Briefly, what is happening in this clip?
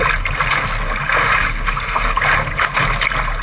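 Water rushing and splashing along the hull of a Laser sailing dinghy as it moves fast through choppy water. It is a steady wash of spray with many small slaps and crackles of waves hitting the hull.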